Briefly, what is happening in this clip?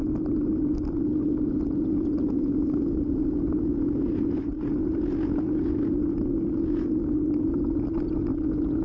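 Steady, loud wind noise on the microphone of a camera on a moving bicycle in strong wind, with scattered faint clicks and knocks.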